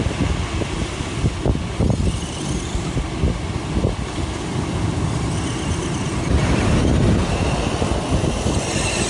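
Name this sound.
wind and surf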